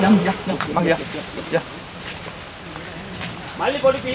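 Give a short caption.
A steady, high-pitched insect chorus with a fast pulsing trill, with people talking in the background.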